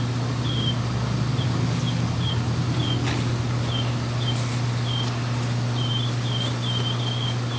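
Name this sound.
animal chirp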